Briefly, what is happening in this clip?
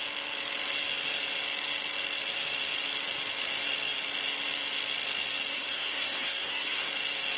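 Angle grinder with a sanding disc running steadily against a steel ring turning in a metal lathe, grinding a radius onto its face with a high, even whine.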